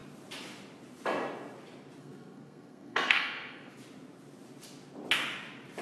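Snooker balls clicking on a full-size snooker table as a shot is played: about five sharp knocks of cue and balls, the loudest about three seconds in.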